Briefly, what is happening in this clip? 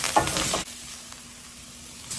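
Food sizzling in a hot pan while a spoon stirs it, with scrapes and knocks against the pan.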